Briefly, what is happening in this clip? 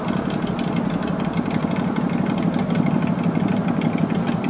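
Car engine idling with low road noise, heard from inside the car while it waits at a red light.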